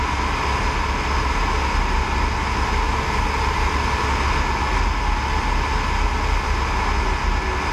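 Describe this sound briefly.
Airbus AS350 B3e Écureuil helicopter in flight, its turbine and rotor running steadily, with a high steady whine over a heavy low rumble.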